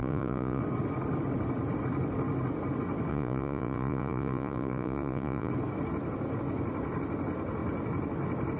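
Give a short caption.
Motorcycle engine running steadily while riding on a rough road.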